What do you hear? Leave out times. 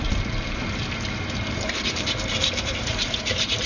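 Kitchen tap running into a stainless steel sink, with hands rubbing produce under the stream.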